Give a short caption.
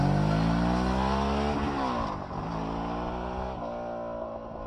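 Harley-Davidson Sportster S's 1250 cc V-twin through a loud exhaust.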